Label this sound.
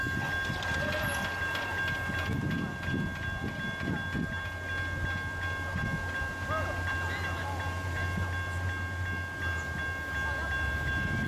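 crossing bell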